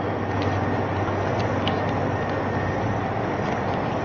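Steady low background rumble with a constant hum, and a few faint, short clicks from hands tying a rubber inner-tube strip around a PVC pipe.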